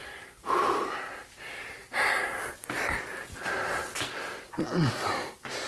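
A man breathing hard in heavy, gasping breaths, out of breath from exertion, with a short falling groan about four and a half seconds in. A single light click comes about halfway through.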